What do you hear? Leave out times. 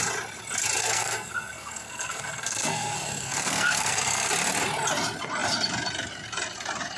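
Diesel engines of a JCB 3DX backhoe loader and a Mahindra tractor running while the backhoe loads soil into the tractor's trailer.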